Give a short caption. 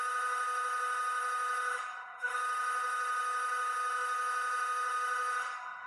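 Sound decoder in an N scale Kato FP7A playing a Wabco A200 air horn through a small sugar cube speaker.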